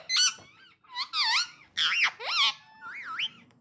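Indian ringneck parakeet giving a run of high, squeaky chattering calls. There are several short phrases, each swooping up and down in pitch.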